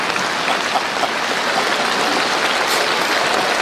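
Audience applauding steadily in response to a joke's punchline.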